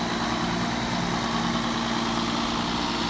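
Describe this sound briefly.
Schlüter Super 1500 TVL tractor's six-cylinder diesel engine running steadily under load while pulling a plough, its note wavering a little.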